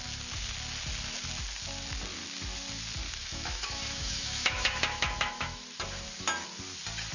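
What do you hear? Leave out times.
Ground beef hissing and sizzling on a hot Blackstone griddle after a squirt of water, which flashes to steam.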